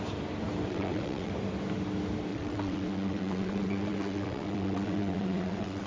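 Steady low machine hum with two held tones that swell and fade, over a constant rushing background noise.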